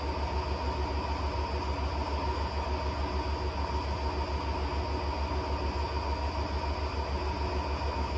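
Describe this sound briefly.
Electrolux W75MP washer-extractor spinning in its final extraction: a steady deep hum with a fast, even pulse, and a fainter steady whine above it.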